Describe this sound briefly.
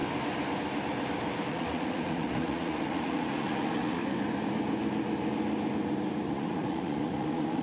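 Passenger train running at speed, heard from on board.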